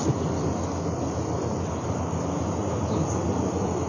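Steady low rumbling background noise with the indistinct chatter of a crowd underneath.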